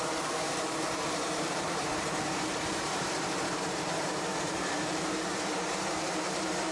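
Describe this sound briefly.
Racing karts' two-stroke engines buzzing at high revs as a pack races by, several engines' pitches overlapping in a steady, loud drone.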